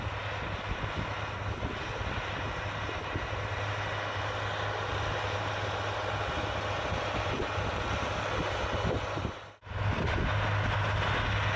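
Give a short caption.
Steady hum of a running machine, with a constant low tone.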